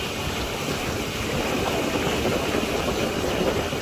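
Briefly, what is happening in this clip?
Outboard motor of an open fishing boat running steadily under way, with wind rushing over the microphone.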